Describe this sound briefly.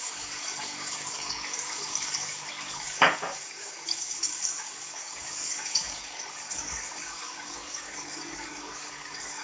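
Steady rush of running water, like a kitchen tap.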